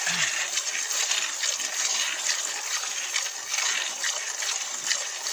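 A water buffalo being milked by hand: streams of milk squirting from the teats into a metal pot of frothy milk, in a steady rhythm of hissing squirts.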